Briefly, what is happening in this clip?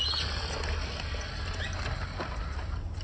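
A small-scale RC 6x6 truck's electric motor and gears whir, rising and falling as it crawls. Wind rumbles on the microphone, and short, high chirps come now and then.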